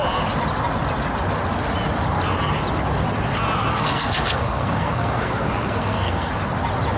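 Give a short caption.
Waterfowl calling on a lake: scattered short calls.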